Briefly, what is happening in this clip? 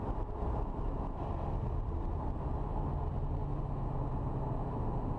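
Turbocharged VW VR6 engine heard from inside the cabin under hard acceleration.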